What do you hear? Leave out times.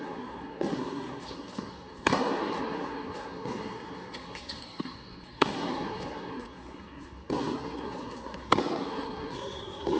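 A tennis ball being struck with a racquet and bouncing on an indoor hard court during a groundstroke drill.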